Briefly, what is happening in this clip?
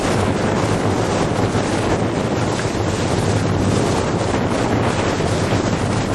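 Wind buffeting the microphone over the rush and splash of water along the hull of a sailboat under way in choppy water.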